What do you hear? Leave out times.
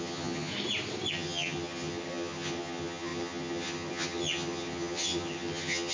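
Scattered sharp knocks and metallic clinks from a butcher's cleaver and knife on a wooden chopping block.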